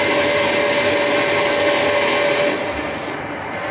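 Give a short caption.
Warco 280V metal lathe turning a steel bar, the cutting tool taking a heavy cut to reduce its diameter: a steady machine noise with a steady whine.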